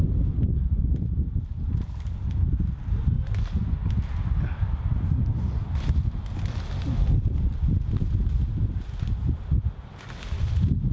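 Wind buffeting the microphone in a heavy low rumble, with the crackling rustle of cassava stalks and leaves as a whole plant is pulled up and shaken.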